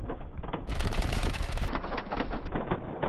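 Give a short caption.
Dense, rapid clicking and clattering of a plastic Bruder toy dump truck rolling over the joints of stone paving, with a low rumble underneath.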